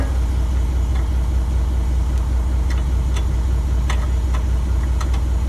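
An engine idling steadily in the background, a low even hum. About a quarter second in there is one sharp metallic click, followed by a few faint ticks, as the sawmill's track roller and its bolt are handled.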